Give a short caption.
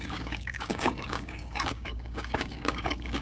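Close-miked chewing and crunching of roast pork knuckle (schweinshaxe), a dense run of quick crunches and mouth clicks.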